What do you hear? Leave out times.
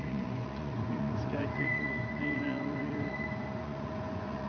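City street noise: a steady mechanical hum with traffic running underneath, and a voice heard faintly now and then.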